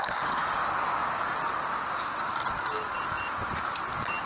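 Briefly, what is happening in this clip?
Small metal digging spade chopping and scraping into grassy soil and roots, in two short bursts of knocks and scrapes.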